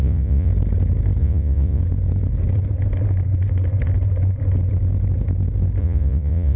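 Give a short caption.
Steady low rumble of road vibration and wind noise picked up by a GoPro Hero 2 mounted on a bicycle's seat post as the bike rolls over brick-paved and asphalt streets.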